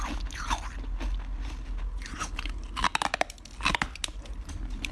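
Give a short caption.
Close-miked biting and chewing of carbonated ice.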